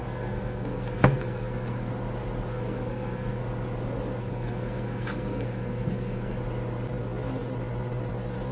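Steady hum with faint room noise. One sharp click about a second in, as the compact camera is lifted off the desk, and a fainter tick near the middle.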